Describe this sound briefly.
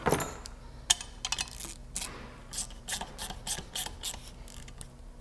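Metal-on-metal handling of the bolts on a turbocharger's oil return adapter as they are fitted and tightened.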